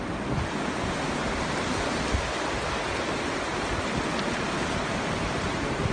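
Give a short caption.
Steady rushing of a fast mountain river running over stones, swollen with snowmelt.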